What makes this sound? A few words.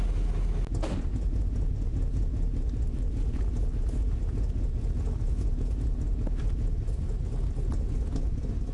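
car engine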